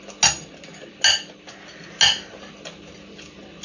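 Metal cutlery clinking against a dish: three sharp clinks about a second apart, then a couple of fainter taps near the end.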